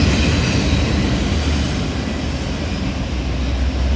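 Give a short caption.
Double-stack intermodal freight train rolling past: a steady rumble and rattle of container cars on the rails, with brief high wheel squeals here and there.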